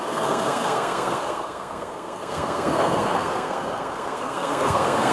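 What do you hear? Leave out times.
Small waves breaking and washing up a sandy beach.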